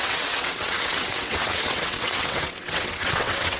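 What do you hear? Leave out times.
Clear plastic wrapping crinkling and crackling continuously as it is pulled and peeled off a small box by hand.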